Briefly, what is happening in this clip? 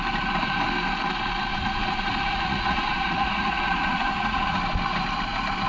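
Electric toothbrush running steadily while teeth are brushed, a constant motor buzz.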